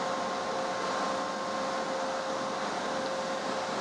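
Cooling fans of a 2 kW FM broadcast amplifier running steadily: an even rush of air with a faint hum in it.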